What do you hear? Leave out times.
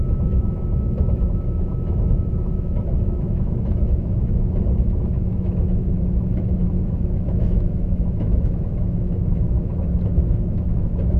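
Class 197 diesel multiple unit under way: its underfloor diesel engine drones at steady revs over the rumble of wheels on rail, heard from inside the carriage.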